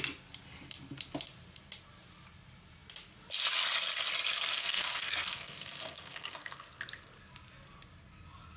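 Strained tomato soup poured into a pan of hot ghee and cumin seeds, sizzling with a sudden loud hiss about three seconds in that dies down over several seconds: the tempering (tadka) of the soup. Before it, a few light clicks and taps.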